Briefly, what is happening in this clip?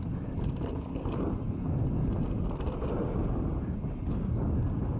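Mountain bike tyres rolling fast over a dry dirt and gravel trail, heard as a steady rumble mixed with wind buffeting the microphone, with a few sharp knocks along the way.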